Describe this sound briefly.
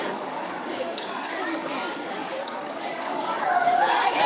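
Crowd chatter in a large hall: many people talking at once.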